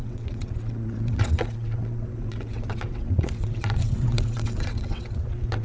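Irregular metallic clicks and clinks of pliers and the lure's hooks as a bluefish is unhooked, over a steady low hum.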